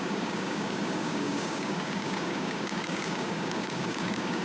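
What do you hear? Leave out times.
Steady fan noise, with scattered sharp computer keyboard key clicks as commands are entered and the configuration listing is paged through.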